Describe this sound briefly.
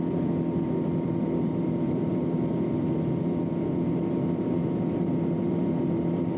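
Boeing 777-200 jet engine and airflow noise inside the passenger cabin in flight: a loud, steady drone with constant low hums and a thin higher tone, unchanging throughout.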